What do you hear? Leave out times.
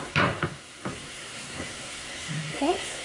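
Chicken and vegetables frying in a little vegetable oil in a pan, a steady sizzle.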